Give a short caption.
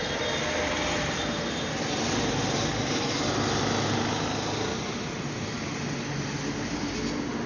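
Steady traffic noise from a busy road.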